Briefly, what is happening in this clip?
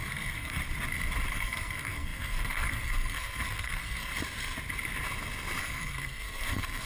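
Skis hissing and scraping over packed snow on a downhill run, with wind rushing and buffeting over the camera microphone. The noise swells and eases unevenly with the turns.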